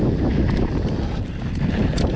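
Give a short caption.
Wind buffeting the microphone and a steady low rumble of tyres on a dirt trail as a mountain bike descends, with scattered sharp rattles and clicks from the bike over bumps.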